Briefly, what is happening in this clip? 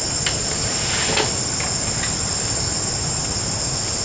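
A steady, high-pitched drone of an insect chorus.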